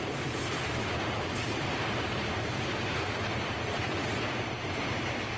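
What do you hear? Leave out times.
Freight train of flat wagons loaded with long steel rails rolling past close by.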